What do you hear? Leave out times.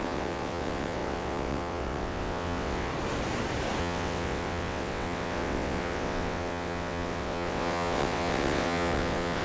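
Sea surf.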